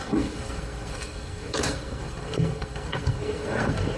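A few light, separate knocks and clicks over a quiet indoor background, the sharpest about two seconds in.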